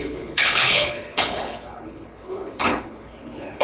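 A metal serving utensil clinking and scraping against a metal kadhai while noodles are lifted out, in a few separate short clatters, the loudest a little under a second in.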